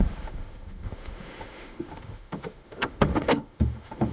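Knocks and clunks of a Ford Transit Connect van door being worked, with a cluster of sharp clicks about three seconds in and a low thud just after.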